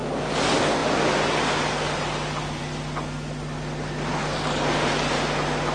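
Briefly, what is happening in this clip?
Sea rushing and splashing along the hull of a sailing yacht under way, with wind buffeting the microphone, swelling and easing in surges.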